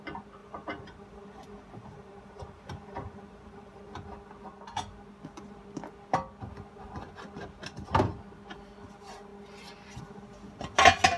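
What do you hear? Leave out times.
A screwdriver working the small hinge screws of a car's centre-console door: scattered light clicks and taps of metal on metal and plastic.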